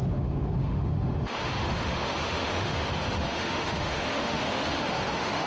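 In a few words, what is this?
traffic noise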